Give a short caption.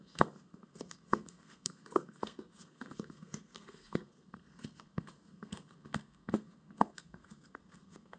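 Slime being worked by hand: a string of irregular sticky clicks and crackles.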